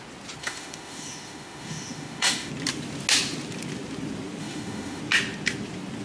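Three sharp clicks, the first a little under two and a half seconds in, the next about a second later and the last two seconds after that, with a few fainter ticks between, from small items being handled by hand on a stone slab.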